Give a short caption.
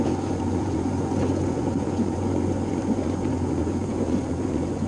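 Outboard motor of a small center-console fishing boat idling steadily, a constant low hum.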